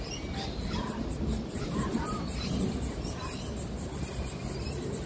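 Outdoor ambience of faint scattered bird chirps over a rapid, even high-pitched insect pulsing, with a low rumble underneath.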